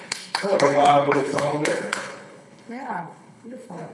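A man's voice, with a run of sharp taps in the first two seconds, after which a few short spoken sounds follow.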